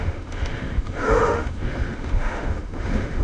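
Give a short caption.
Mountain bike rolling over a rocky, gravelly trail: tyres crunching on loose stones and the frame and components rattling in a steady, even rhythm, with a few louder jolts.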